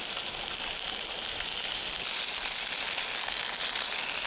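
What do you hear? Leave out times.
Beef burger patties sizzling and spitting in a small frying pan over a gas camping stove.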